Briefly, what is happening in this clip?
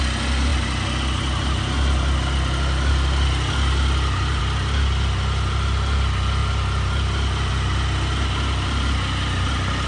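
Triumph Sprint GT 1050's three-cylinder engine idling steadily.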